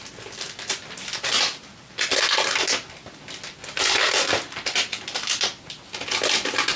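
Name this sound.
plastic packaging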